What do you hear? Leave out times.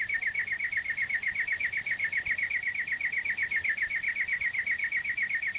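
European greenfinch singing one long, unbroken, rapid trill on a steady pitch.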